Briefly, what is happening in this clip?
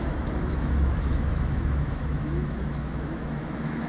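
Road traffic at an intersection.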